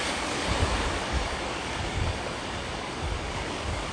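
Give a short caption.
Low surf washing onto a flat sandy beach, a steady rushing sound.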